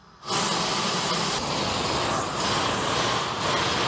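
Harbor Freight propane torch (item 91037) firing at full blast with its turbo trigger open, a loud, steady rushing of propane flame like a jet afterburner. It starts suddenly about half a second in.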